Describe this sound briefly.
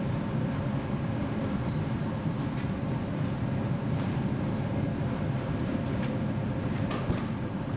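Steady low hum of candy-factory machinery, with a few short clicks and knocks.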